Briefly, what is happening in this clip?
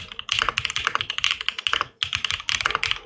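Fast typing on a Mode SixtyFive custom mechanical keyboard fitted with lubed, filmed Husky Pie switches, a POM half plate and PBT keycaps: a dense, steady run of keystrokes broken by a few short pauses.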